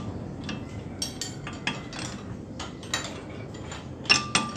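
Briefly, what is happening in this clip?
A four-jaw lathe chuck being tightened with a T-handle chuck key to clamp a brake rotor.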